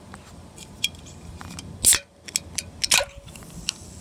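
Fingers working the pull tab of an aluminium Coca-Cola Zero Sugar can being opened: a series of sharp clicks and snaps, the loudest about two seconds in and another loud snap just after three seconds.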